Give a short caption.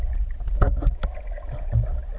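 Muffled underwater sound heard through a GoPro's waterproof housing: a steady low rumble of moving water, broken by several sharp knocks and clicks.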